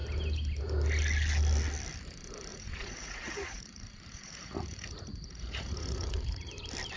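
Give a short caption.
Fishing reel's drag clicking in quick runs, with the reel being cranked, as a big blue catfish hooked on a light crappie rod pulls line off against the drag.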